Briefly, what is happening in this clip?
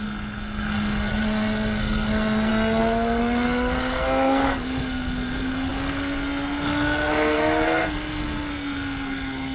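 Motorcycle engine under way, its pitch climbing and easing repeatedly through the corners, with several sudden drops in pitch as the rider shifts gears. A steady rush of wind and road noise runs underneath.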